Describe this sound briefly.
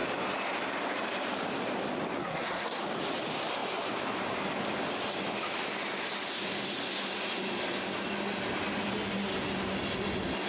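Freight train cars, autoracks and covered hoppers, rolling steadily past on steel wheels, a continuous heavy rumble and rattle of the passing train with a steady hum running through much of it.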